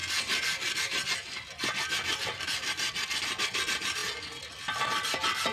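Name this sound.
wire brush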